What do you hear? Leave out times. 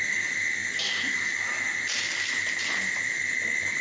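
Crickets trilling in one steady high-pitched tone throughout.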